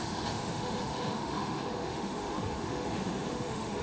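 Freight train hauled by a coupled VL11M electric locomotive pair rolling past: a steady rumble of wagons on the rails with a steady hum running through it.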